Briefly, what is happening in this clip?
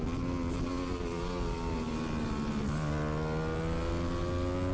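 Motorcycle engine heard from on board during a hard lap of a circuit. The revs climb in each gear and drop sharply at each gear change, again and again, with a few longer falls where the rider backs off for corners.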